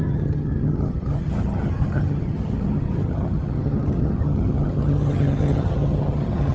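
Motorcycle engine running as it pulls away and rides along the road, with heavy, uneven wind rumble on the microphone from about a second in.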